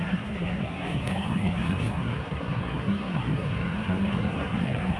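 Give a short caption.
Auto-rickshaw engine running steadily with road and wind noise, heard from inside the open passenger compartment while it drives.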